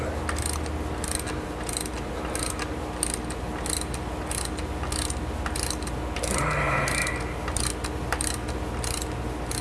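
Hand ratchet wrench clicking at an even pace, about three clicks every two seconds, as it loosens the quad bolt on an aircraft integrated drive generator's quad-ring clamp.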